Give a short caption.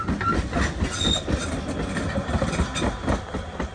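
RBS electric commuter train passing close by, its wheels clicking and clattering over rail joints and points, with a thin high squeal that comes and goes.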